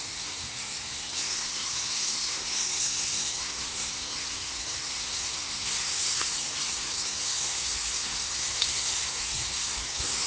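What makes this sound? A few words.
sizzling chicken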